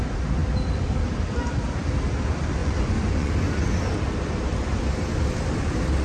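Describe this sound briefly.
Street traffic dominated by a city bus's engine close by: a steady low rumble.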